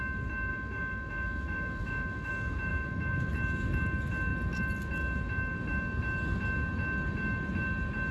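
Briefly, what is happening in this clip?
Freight cars of a mixed train rolling past over a grade crossing: a steady rumble and rattle of wheels on the rails. Above it sounds a steady ringing from the crossing signal's bell.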